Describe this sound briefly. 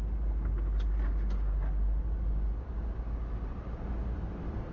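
Isuzu NPS 4x4 truck's diesel engine running with a steady low drone as the truck drives slowly along a narrow sand track, with occasional light clicks and rattles.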